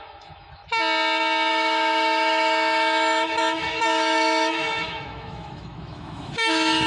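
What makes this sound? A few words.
train horn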